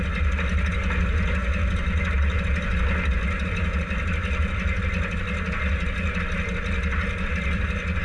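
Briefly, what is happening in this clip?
Yak-52's nine-cylinder radial engine running at taxi power with rushing air.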